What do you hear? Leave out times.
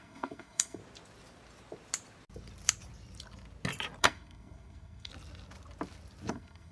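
Kitchen scissors cutting through crispy breadcrumb-fried beef on a plate.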